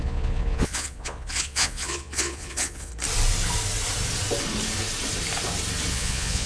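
Quinoa and chickpeas being stirred in a frying pan, a run of quick scrapes and taps, then a steady frying sizzle that runs for about three seconds and cuts off abruptly near the end.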